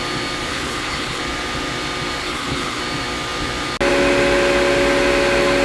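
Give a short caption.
Gluwphy 20 W laser cutter running a cut, its air-assist pump and fan giving a steady mechanical hum.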